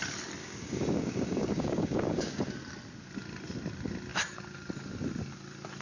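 Audi A4 1.8T's turbocharged four-cylinder engine running through a straight-piped exhaust. Its note swells loudly for a couple of seconds, then settles into a steady idle.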